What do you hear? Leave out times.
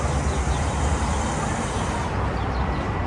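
Steady outdoor background noise with wind rumbling on the microphone, a distant hum of traffic and faint short high chirps.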